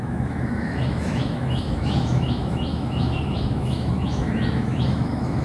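Indian palm squirrel giving its repeated chirping alarm call: a quick series of short, high, falling chirps, about three a second, that stops about five seconds in. The call is typical of the squirrel scolding a predator, here the monitor lizard just below it.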